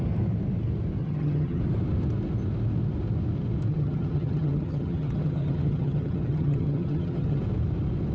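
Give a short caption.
Boeing 777-300's turbofan engines at takeoff thrust heard inside the cabin from a seat beside the wing: a loud, steady low roar with rushing air as the airliner lifts off and climbs.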